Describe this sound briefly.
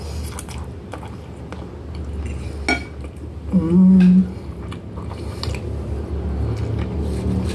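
Metal fork clinking and scraping against a glass plate in scattered sharp clicks while noodles are picked up and chewed.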